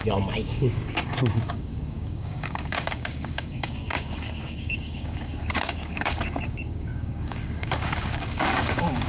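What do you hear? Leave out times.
Scattered sharp clicks and knocks with a light metallic rattle as a sheet-metal snake box trap with a wire-mesh door is handled and lifted upright.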